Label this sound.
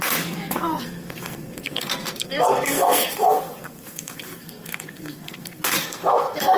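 scooter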